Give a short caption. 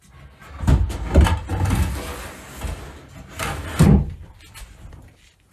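Cottonwood shelf boards being handled and set onto wooden framing: irregular bumps and scrapes of wood on wood.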